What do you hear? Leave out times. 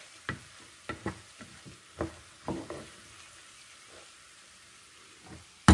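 Wooden spoon stirring rice grains as they toast in a nonstick pot, the grains scraping and rustling with irregular knocks of the spoon against the pot.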